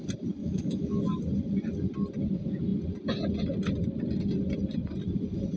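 Cabin noise of an Airbus A320-family airliner taxiing after landing: a steady low rumble from the engines at taxi power and the wheels on the taxiway, with a faint steady hum. Scattered light clicks and rattles sound through it, one more distinct about three seconds in.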